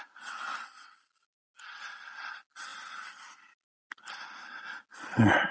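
A man breathing audibly, a few faint breaths about a second apart, then one louder, short sigh near the end.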